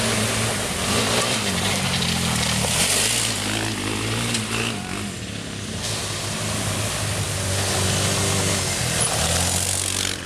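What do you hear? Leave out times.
Quad bike (ATV) engine running while it is ridden along a track, its pitch rising and falling with the throttle.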